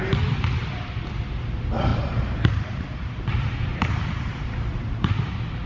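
Basketball bouncing on a hardwood gym floor during a pickup game, a handful of irregularly spaced thuds over a steady low rumble of room noise.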